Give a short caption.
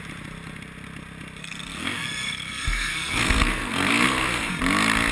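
Dirt bike engine heard from the rider's helmet, revving up and easing off as the bike runs along a rough trail, with a steady rush of wind on the microphone.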